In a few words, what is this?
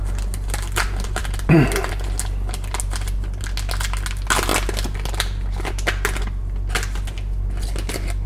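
card pack wrapper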